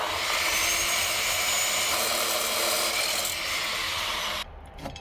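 Abrasive cut-off saw with a large cutting disc grinding through a steel square tube: a loud, harsh grinding that starts just after the opening and cuts off abruptly about 4.4 seconds in, followed by a few faint clicks.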